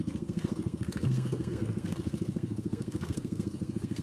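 A small engine running steadily with an even, rapid chugging of about a dozen beats a second, with faint splashes of water over it.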